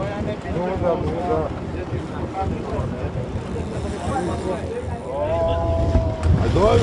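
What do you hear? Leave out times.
A sport-fishing boat's engine running at idle.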